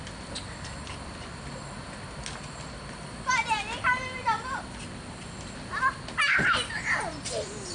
台東森林公園, Taitung City - Children
In the park, Children's play area
Zoom H2n MS+ XY